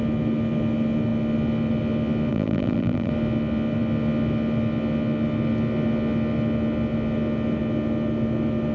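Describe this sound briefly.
Jet engines of a Boeing 737-800 (CFM56-7B turbofans) heard inside the passenger cabin: a steady drone with several held tones that neither rise nor fall.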